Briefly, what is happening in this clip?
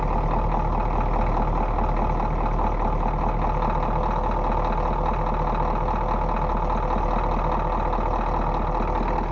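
Ford 6.9-litre IDI V8 diesel idling steadily in a bullnose pickup.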